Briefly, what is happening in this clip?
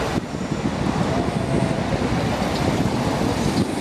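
A local passenger train hauled by a China Railways DF11 diesel locomotive approaches and rolls past.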